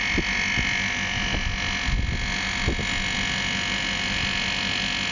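A 2 PK split air conditioner's outdoor unit running, its compressor and condenser fan giving a steady mechanical hum with several constant tones. A few faint knocks come from the clamp meter being handled against the unit.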